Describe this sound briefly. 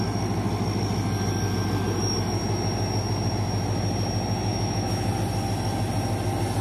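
HGMU-30 diesel-electric locomotive running with a low steady drone as it pulls slowly past.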